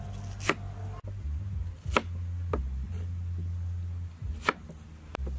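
Cleaver chopping through raw purple yam onto a round wooden chopping board: about five sharp, irregularly spaced knocks.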